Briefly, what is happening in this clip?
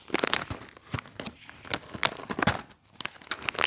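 Plastic snack bags crinkling and rustling as they are handled and pulled at, with tearing of the packaging.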